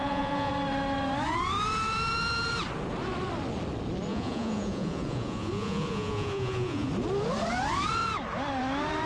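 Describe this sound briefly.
FPV quadcopter's brushless motors whining, the pitch rising and falling constantly with the throttle, with several deep swoops down and back up.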